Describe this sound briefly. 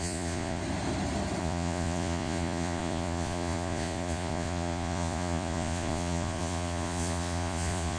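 Loaded Union Pacific freight train of covered hopper cars rolling past on the main line: a steady rumble of steel wheels on rail with clickety-clack over the rail joints and some wheel squeal.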